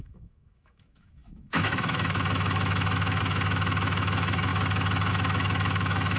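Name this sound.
jet ski engine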